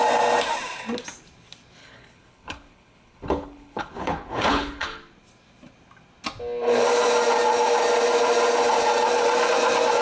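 KitchenAid Professional 5 Plus bowl-lift stand mixer running with its wire whip in a steel bowl, whipping cream. It runs briefly at the start, there are a few metal clunks as the bowl is raised and locked, and then it runs again for about four seconds and cuts off suddenly.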